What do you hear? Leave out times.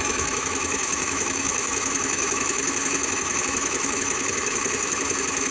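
Homemade square-hole drilling machine running.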